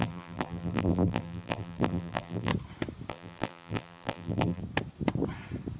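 A VW Polo 1.9 TDI's panel air filter being knocked edge-down against brick paving, about three sharp knocks a second, to shake out the dust it caught while the car was driven in a dust cloud on a gravel road.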